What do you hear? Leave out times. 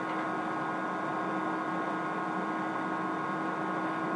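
Steady electrical hum made of several fixed tones.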